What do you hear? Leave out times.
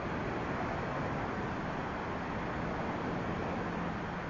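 Twin-engine jet airliner's engines at takeoff thrust during the takeoff roll.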